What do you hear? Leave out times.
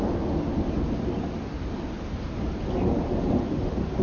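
Steady rain falling with an even hiss.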